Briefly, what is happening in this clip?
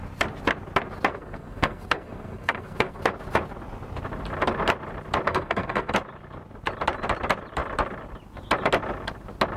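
Irregular runs of sharp clicks and light knocks from white Trex railing balusters being pushed and tapped along the rail by hand to even out their spacing.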